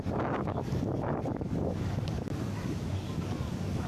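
Wind rumbling on the microphone at a football pitch, with voices shouting in the background. The sound cuts out for an instant about two and a half seconds in.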